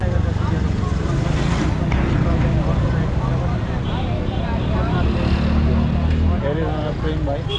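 Motorcycle engines running at idle and low speed in busy street traffic, a steady low rumble, with background voices of people nearby.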